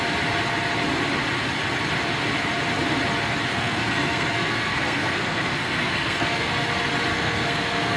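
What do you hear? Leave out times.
Steady low background hum and hiss, engine-like.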